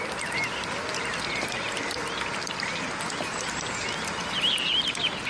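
Birds calling over open water: many short chirps that get busier near the end, over a steady background hiss with scattered small clicks.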